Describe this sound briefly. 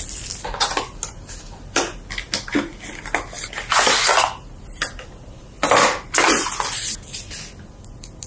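Cardboard box and paper packaging being handled and opened: irregular rustling, scraping and crinkling of card, plastic and paper, with short sliding scrapes of a box sleeve.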